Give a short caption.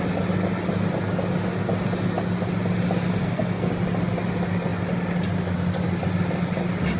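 Caterpillar crawler dozer's diesel engine running steadily under load as its single-shank ripper tears through rocky ground.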